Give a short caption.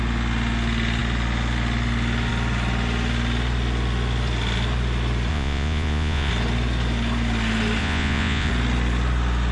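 Kioti CK3510 compact tractor's diesel engine running steadily while the front loader scoops and lifts a bucket load.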